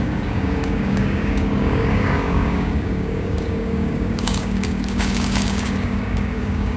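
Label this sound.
vehicle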